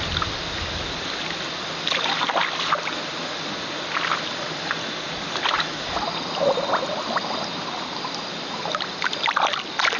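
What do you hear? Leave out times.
Hands and feet splashing and sloshing in shallow muddy water while groping through the mud for freshwater mussels.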